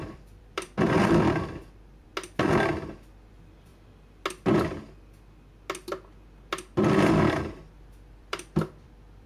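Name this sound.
blender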